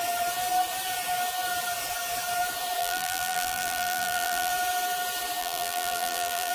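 Electric random orbital sander running with a steady whine and a hiss from the pad abrading the surface. It is sanding paint off the face of a wooden decking board to expose routed lettering.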